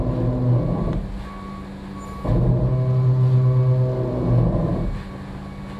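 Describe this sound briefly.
Caterpillar C13 diesel of an Oshkosh concrete mixer truck.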